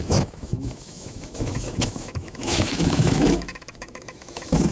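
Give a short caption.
Cardboard box being torn and handled open, with repeated rustling and scraping.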